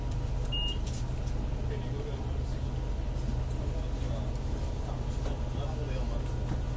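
Steady low rumble of a city bus's engine and road noise, heard from inside the passenger cabin.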